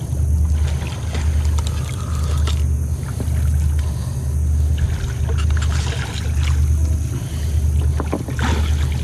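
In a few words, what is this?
boat engine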